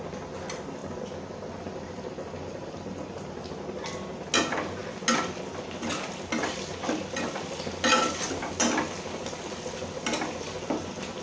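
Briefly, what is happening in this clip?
Sliced onions frying in mustard oil in a kadhai, with a low steady sizzle, turmeric just added.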